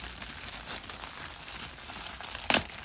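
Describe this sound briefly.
Clear plastic poly bag crinkling and rustling as it is handled and pulled open around a backpack.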